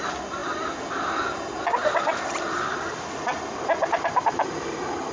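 Young Araucana rooster clucking in quick runs of short clucks: about four in a row a little over one and a half seconds in, a run of about seven near the middle, and about five more near the end, over steady background noise.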